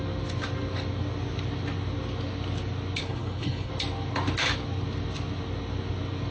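Light clicks and taps from a clear round plastic piece and paper being handled on a tabletop, with a quick cluster of louder clicks about four seconds in, over a steady low hum.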